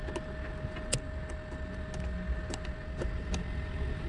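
A car's engine and road noise heard from inside the cabin: a steady low rumble with a thin steady whine over it, and a few sharp, irregular clicks.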